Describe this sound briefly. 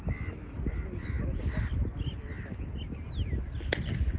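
Birds calling several times in short, repeated calls.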